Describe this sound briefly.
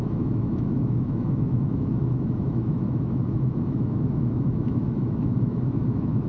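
Steady cabin drone of an Airbus A330-243's Rolls-Royce Trent 700 turbofans and the rushing air along the fuselage during the climb after takeoff, heard inside the passenger cabin. The noise is low and even, with a faint thin tone above it.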